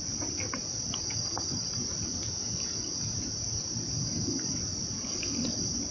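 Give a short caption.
High, steady insect chorus with a faint regular pulse running throughout.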